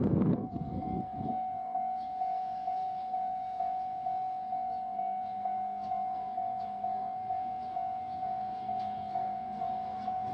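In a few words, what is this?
freight train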